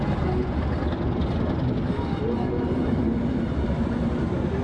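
Prototype HST coaches rolling slowly past, their wheels rumbling on the rails over a steady low diesel engine hum.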